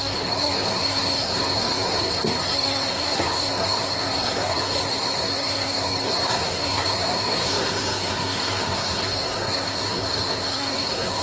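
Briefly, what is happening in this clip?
Bara (urad-dal fritters) deep-frying in hot oil in a kadai over a gas burner: a steady sizzle over a steady hum.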